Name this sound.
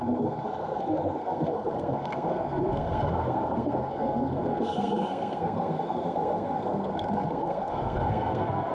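scuba bubbles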